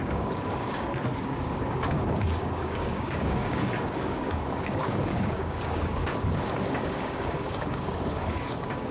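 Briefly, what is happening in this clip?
Escort boat under way at sea: a steady low engine hum beneath wind on the microphone and the wash of the waves, with scattered knocks now and then.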